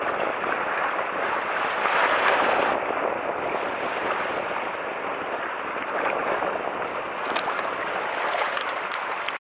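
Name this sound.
sea waves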